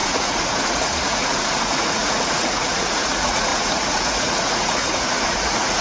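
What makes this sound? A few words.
stream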